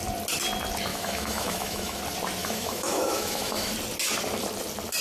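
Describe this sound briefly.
A flat metal spatula scraping and knocking against a metal kadai as watery curry is stirred, in irregular clusters of clinks and scrapes.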